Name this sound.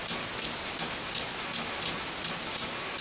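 clock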